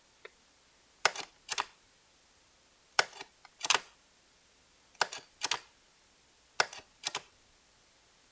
Sound effects > Objects / House appliances
OBJOffc-Blue Snowball Microphone, CU Stapler, On Paper, No Staple Nicholas Judy TDC
A stapler stapling on paper with no staple.